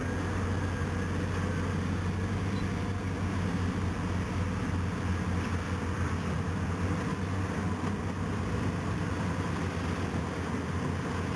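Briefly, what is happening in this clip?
Diesel engines of a Caterpillar D10T push dozer and a Caterpillar 651B wheel tractor-scraper running steadily under load as the dozer push-loads the scraper.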